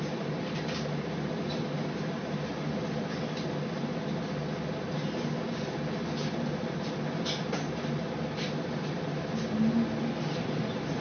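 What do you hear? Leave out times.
Scania bus diesel engine idling, heard inside the saloon as a steady low hum.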